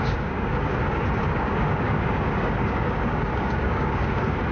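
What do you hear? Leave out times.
Steady cabin noise of an Airbus A319 in flight: engine and airflow noise with a faint steady hum.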